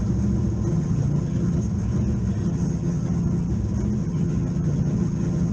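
Two-seater dirt race car's engine running at a steady pitch, heard from inside the cockpit as a loud, even low drone.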